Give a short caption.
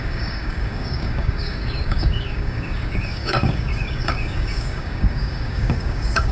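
Irregular sharp clicks of a screwdriver working Phillips screws out of a Briggs & Stratton Classic carburetor on its plastic gas tank.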